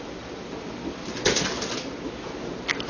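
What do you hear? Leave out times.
A small dog's claws clicking and scrabbling on a hard kitchen floor as it darts and pounces after a spot of light.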